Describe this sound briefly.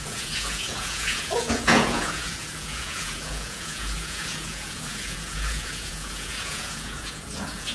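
Shower spray running, water splashing irregularly onto a person and the tiled floor.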